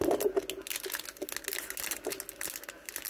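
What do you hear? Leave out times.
Clear plastic packaging crinkling and crackling as packaged goods are handled.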